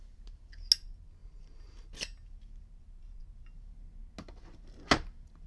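Chrome Zippo lighter being handled, metal on metal: a sharp ringing clink about half a second in as the lid flips open, then softer clicks as the insert comes out of the case. About four and a half seconds in there is a louder knock as the case is set down on the table.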